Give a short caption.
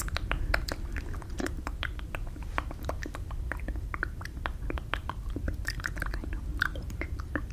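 Close, wet mouth sounds from inaudible whispering: lip smacks, tongue clicks and breathy mouthing of words without voice, right up against the microphone. A steady stream of small clicks over a low rumble.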